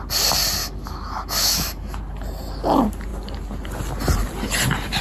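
A Shih Tzu and a pug play-fighting at close quarters: short, noisy breaths come in bursts, with a brief vocal sound falling in pitch about three seconds in.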